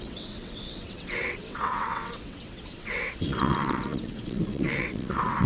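Donkey braying a repeated hee-haw: three cycles, each a short higher note followed by a longer lower one, about every two seconds. Faint bird chirps are heard at the start, and a low rumble comes in about halfway.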